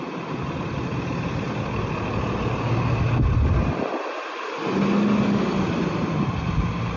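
Fire engine's diesel engine running as the truck pulls out of the station bay, then revving up louder about four and a half seconds in as it accelerates onto the road.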